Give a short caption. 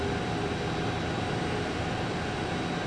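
Airliner turbofan engine running steadily on the ground, a constant jet whine over a low rumble and hum.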